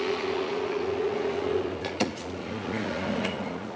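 A steady hum with an even hiss underneath, and a held tone that stops a little before two seconds in. One sharp click comes just past two seconds.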